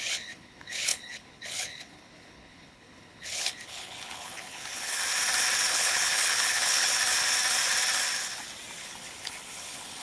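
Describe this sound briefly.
LEGO Power Functions XL motor whining through plastic Technic gears as a LEGO trike runs on carpet, with a servo motor steering.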